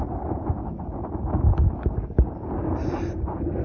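Wind buffeting the phone's microphone, a gusty low rumble throughout, with a short high hiss about three seconds in.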